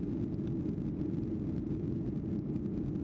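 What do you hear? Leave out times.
Boeing 757-200 cabin noise in the climb: the steady drone of the jet engines and rushing air, dense and low-pitched, holding an even level.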